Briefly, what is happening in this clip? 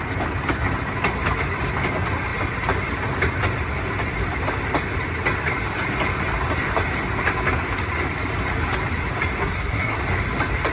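The 1898 Hunslet quarry locomotive 'Covertcoat' running along 2-foot-gauge track, heard from on board: a steady rumble and clatter of the moving engine and its wheels on the rails.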